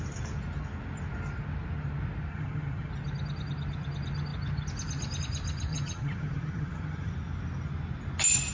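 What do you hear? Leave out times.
Two putts hitting a Dynamic Discs basket's galvanized chains.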